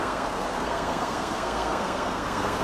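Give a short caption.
Street traffic noise with wind on the microphone during a city ride on an electric scooter.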